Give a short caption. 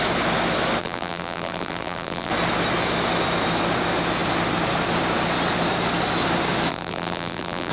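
Steady rushing of the flood-swollen Shimanto River, fast muddy current churning and breaking over bankside rocks.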